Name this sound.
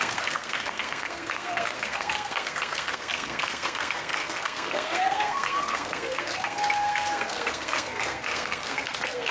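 applause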